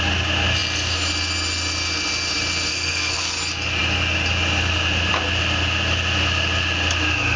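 Table saw with a 10-inch blade running with a steady high whine and motor hum, ripping a wooden board along the fence; the cutting sound rides over the whine from about half a second in to about three and a half seconds in. Near the end the motor hum stops and the whine begins to drop in pitch as the blade spins down.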